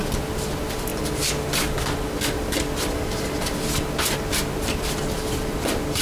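A Northern Animal Tarot deck of linen-finish cards being shuffled by hand: soft, quick card strokes at irregular intervals, about one every half second, over a faint steady hum.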